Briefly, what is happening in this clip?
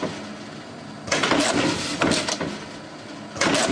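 Cincinnati 2512 mechanical squaring shear running.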